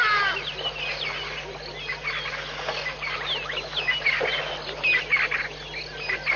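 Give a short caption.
Wild birds calling over one another, with a steady background of smaller bird calls.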